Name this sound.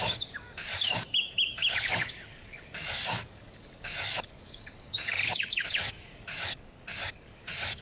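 hoe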